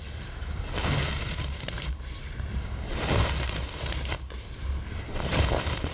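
Firmly pressed black iron oxide blocks crunching and crumbling as they are crushed: a string of irregular crisp crunches, the sharpest snap about three seconds in.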